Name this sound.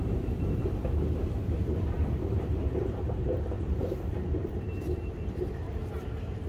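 train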